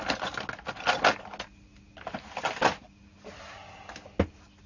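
Tools and small parts being handled on a workbench: a run of rattles and clicks, then a quieter stretch with two sharp clicks near the end.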